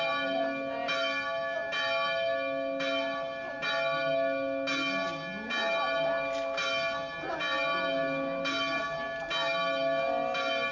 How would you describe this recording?
People walking and talking. Tech Note : Sony PCM-M10 internal microphones.